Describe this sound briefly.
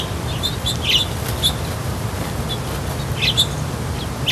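Small birds chirping.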